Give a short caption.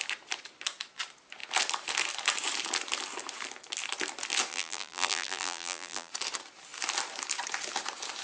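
Foil-plastic packaging of a trading-card starter pack crinkling and rustling as it is cut open along the edge with scissors and handled.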